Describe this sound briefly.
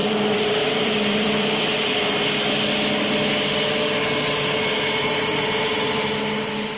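New Holland FR9060 forage harvester running under load, chopping rye and blowing it through its spout into a trailer, a steady loud machine drone with a rushing hiss, mixed with the engine of the New Holland tractor driving alongside.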